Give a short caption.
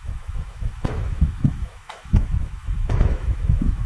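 Handling sounds of a felt quiet book being opened and its page turned: a series of sharp clicks and knocks over a low rumble.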